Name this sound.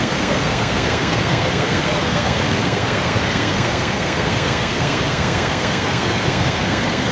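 stream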